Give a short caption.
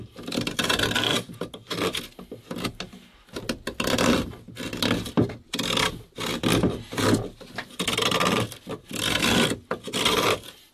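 Knife point scraping and carving a round hole through the wall of a green bamboo tube, in repeated short scraping strokes with brief pauses.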